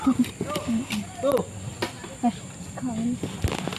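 Scattered, quiet talk from a small group of people, with two sharp knocks, one about one and a half seconds in and one near the end.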